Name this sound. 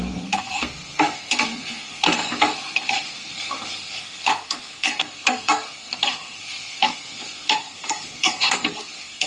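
spatula stirring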